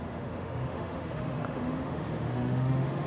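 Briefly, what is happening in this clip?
Vehicle engine hum and road traffic noise heard from inside a car, steady and growing slightly louder.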